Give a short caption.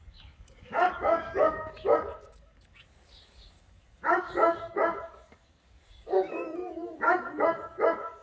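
A dog barking in bursts of three or four short barks, five bursts over the first two-thirds.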